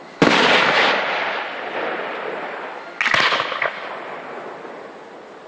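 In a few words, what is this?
fireworks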